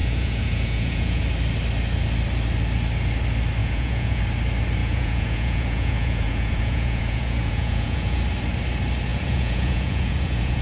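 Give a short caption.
Steady drone of a Piper PA-28-181 Cherokee Archer II's four-cylinder Lycoming engine and propeller, heard from inside the cabin.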